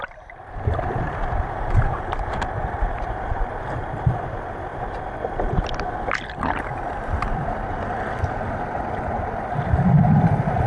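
Water gurgling and sloshing around a camera as it dips under the surface, with a sharp splash-like hit about half a second in. Then a steady underwater wash with scattered clicks, and a louder low rumble near the end.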